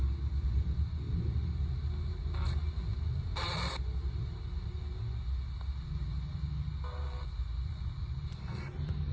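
RadioShack 12-587 radio sweeping the FM band as a ghost box: short bursts of static and station snippets, the longest about three and a half seconds in, over a steady low vehicle rumble. A sharp click comes just before the end.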